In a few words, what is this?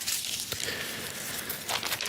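book pages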